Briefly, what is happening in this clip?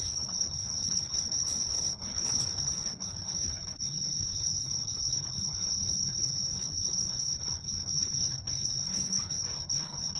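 Crickets trilling in one steady, high, continuous tone.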